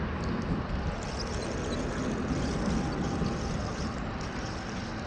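Steady low rumble and hiss of distant road traffic.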